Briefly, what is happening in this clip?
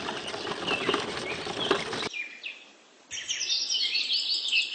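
Small songbirds chirping and trilling in quick falling phrases.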